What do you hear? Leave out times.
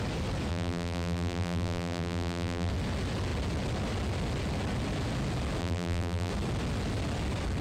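Horseshoe Falls at Niagara Falls: a loud, steady rush of falling water, heavy in the low end.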